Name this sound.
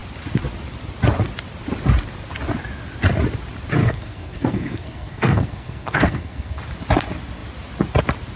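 footsteps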